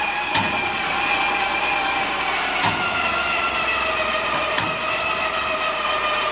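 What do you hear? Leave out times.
Yale propane forklift working under load: its engine and hydraulics give a steady whine whose pitch slowly sags.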